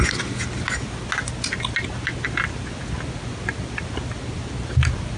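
Two closed Zippo lighters handled and turned over together in the hands: faint scattered clicks and light taps of the metal cases, mostly in the first half, with one more near the end.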